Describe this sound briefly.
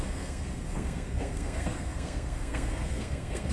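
Cabin running sound of a KiHa 28 diesel railcar: its DMH17H diesel engine running under power, a low steady drone, with the wheels clicking over rail joints.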